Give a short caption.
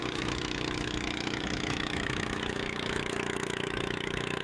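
Long-tail boat's engine running flat out as the boat races past throwing a plume of spray: a loud, steady engine drone over a hiss.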